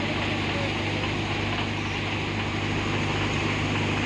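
NVT thresher with a side basket running steadily while threshing chickpeas: a low steady machine drone under a dense, even rushing noise.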